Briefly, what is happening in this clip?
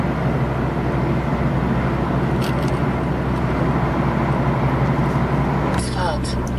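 Delivery truck's diesel engine running steadily at road speed, heard from inside the cab, with a steady low drone over tyre and road noise.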